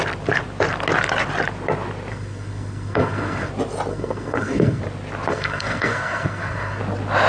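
Scattered clicks and knocks of cookware and utensils being handled at a stovetop, with a few sharper knocks among them, then a brief rustling noise near the end.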